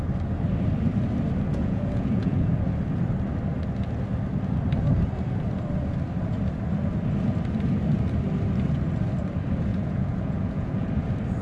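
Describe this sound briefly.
Steady, loud road and engine noise inside a moving car's cabin, mostly low rumble, with a few faint ticks now and then.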